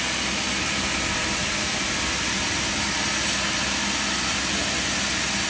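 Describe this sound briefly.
Sawmill machinery running with a steady engine-like drone.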